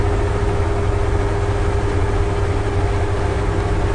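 Steady low mechanical hum with hiss and a faint held tone, unchanging throughout: background machine noise of the kind a fan or air conditioner makes.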